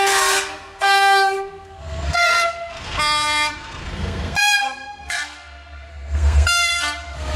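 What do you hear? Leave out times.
Romanian diesel locomotive horns sounding: many short blasts in quick succession at changing pitches.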